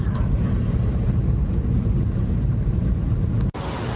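Steady low road and engine rumble inside a moving car's cabin, cutting off abruptly near the end.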